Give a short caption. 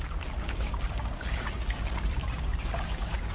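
Water splashing and dripping from the blades of a double-bladed kayak paddle, stroke after stroke, over a low steady rumble.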